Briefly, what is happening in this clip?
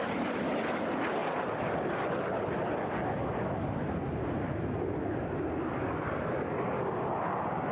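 Jet noise from BAE Hawk T1 jets, each powered by a single Adour turbofan, flying a display.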